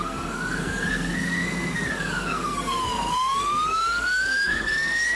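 Emergency vehicle siren in a slow wail: the pitch rises for about two seconds, falls for about a second, then rises again.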